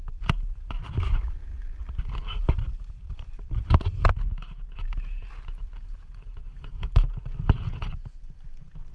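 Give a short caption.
Skis running and turning through soft snow, a steady hissing scrape, with wind buffeting the camera microphone as a low rumble and frequent sharp knocks.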